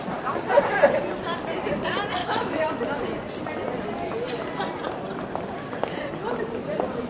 Paris, Rue Montorgueil
Closing time of seafood and fruit shops on Rue Montorgueil. Every business has an end.
Paris, France, 30 December 2010, 18:29